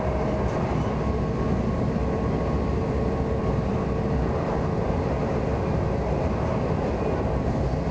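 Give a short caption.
NS passenger train running along the line, heard from the driver's cab: a steady rumble of wheels on rails with a steady hum over it, and a few light clicks.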